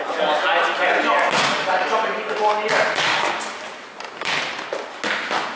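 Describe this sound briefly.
Volleyballs being hit and bouncing on a gym floor.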